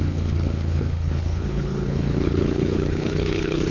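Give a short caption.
Triumph Street Scrambler 900 parallel-twin engine through Zard aftermarket exhaust pipes, heard while riding. The engine note rises and falls with throttle and gear changes.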